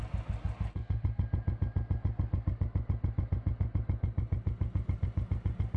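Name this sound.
motorcycle exhaust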